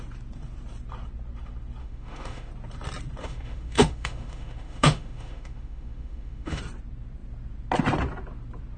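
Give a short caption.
Artificial fall leaves rustling and crinkling as their stems are stuck into a styrofoam base.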